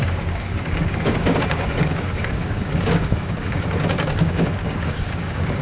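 Open-sided passenger shuttle cart riding over brick paving: a steady low rumble with frequent small rattles and clicks from the body and fittings.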